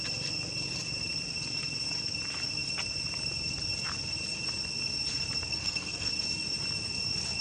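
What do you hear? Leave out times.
Insects droning in a steady, high-pitched chorus that holds one pitch throughout. Faint scattered rustles and clicks of dry leaves sound over it.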